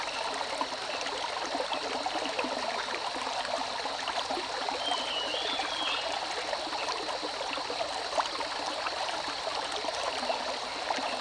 中路坑溪, 埔里鎮桃米里 - Stream
Streams and birdsong, The sound of water streams
Zoom H2n MS+XY